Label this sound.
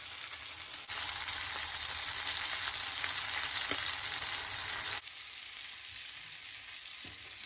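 frying food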